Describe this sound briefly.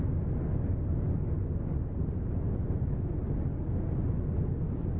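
The icebreaker Aurora running through drift ice: a steady low rumble from the ship's engine and hull, even throughout with no distinct cracks or knocks.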